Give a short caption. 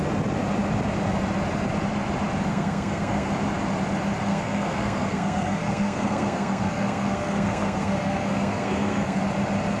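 A John Deere tractor's engine running steadily under load while it pulls and drives a Krone Big Pack square baler through a field, with a low even hum.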